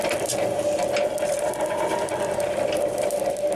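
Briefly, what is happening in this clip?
Hand-cranked No. 400 forge blower turning steadily: a gear whine over the rush of air forced into the coal fire, heating the blade toward quenching heat.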